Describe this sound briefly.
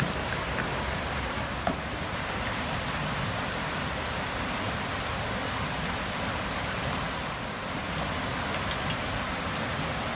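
Steady rushing of river water.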